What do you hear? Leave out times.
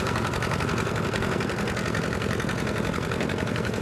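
Kubota walking tractor's single-cylinder diesel engine running steadily with a fast, even putt-putt while it pulls a plough through paddy mud.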